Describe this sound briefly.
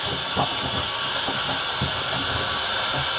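Water running into the kitchen sink and down through a newly installed garbage disposal, tested for leaks. A few light clicks.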